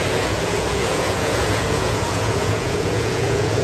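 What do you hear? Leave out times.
A field of dirt modified race cars at speed around a dirt oval, their engines blending into one loud, continuous, wavering drone.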